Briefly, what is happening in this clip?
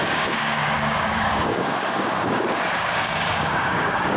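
Rice harvester engine running steadily under load as it cuts through the crop.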